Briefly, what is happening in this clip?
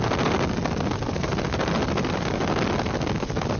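Helicopter in flight heard from inside the cabin: a loud, steady drone of rotor and engine noise.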